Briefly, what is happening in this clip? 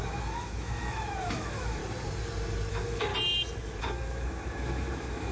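Excavator and dump truck diesel engines running, a steady low rumble, while the Komatsu HB205-1 hybrid excavator digs and swings.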